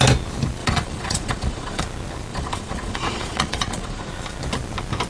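Light clicks and ticks of a screwdriver working the cylinder mounting screws into a chainsaw engine, with a quick cluster of louder clicks at the start.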